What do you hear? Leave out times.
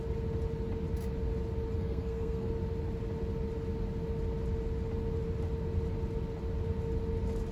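Cabin noise inside an Airbus A350-1000 airliner: a steady low rumble with one constant whine above it that neither rises nor falls.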